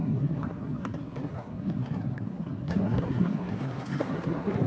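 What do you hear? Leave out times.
Choppy lake water slapping against the hull of a canoe as it is paddled along, with wind on the microphone.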